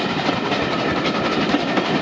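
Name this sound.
steam train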